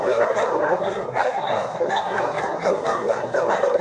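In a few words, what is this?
dogs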